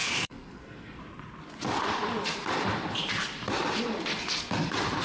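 Tennis rally on an indoor court: sharp racket strikes and ball bounces about a second apart, echoing in the hall, with faint voices in the background. The sound cuts off abruptly about half a second in and the hits resume nearly two seconds in.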